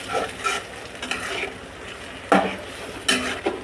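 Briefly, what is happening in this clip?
Metal spatula stirring potatoes, chillies and onions in a wok of simmering oil and water, scraping the pan and knocking against its side several times, over a low sizzle.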